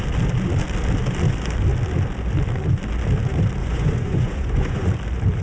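Heavy thunderstorm rain falling steadily over a low rolling rumble of thunder.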